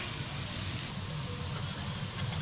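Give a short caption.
Beef sizzling steadily on a hot iron griddle, with a few light clicks.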